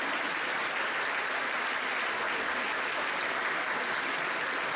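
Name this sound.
audience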